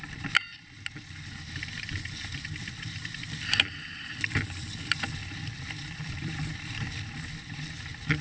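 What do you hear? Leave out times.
Riding noise from a vehicle with a knobby tyre on a bumpy dirt trail.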